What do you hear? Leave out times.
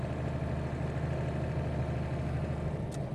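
Steady low drone of engine and tyre noise inside the cabin of a vehicle being driven.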